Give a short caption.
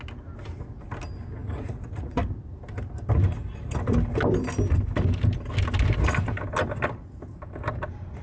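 Gloved hands handling wiring and small metal fittings in an RV transfer switch box: irregular clicks, small metallic clinks and rustling.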